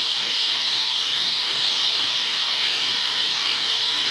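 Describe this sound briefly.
Large vertical band saw running and ripping a rain tree log lengthwise: a loud, steady, even rushing noise from the blade and wood with no breaks.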